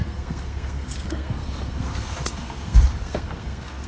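Hoofbeats of a horse cantering a show-jumping course on the arena's sand surface, over a steady low rumble. A sharp thump about three seconds in is the loudest sound.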